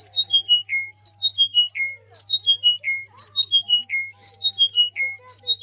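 Small pale buff bird singing the same short phrase over and over, about once a second: five clear whistled notes stepping down in pitch, the last one lower and longer.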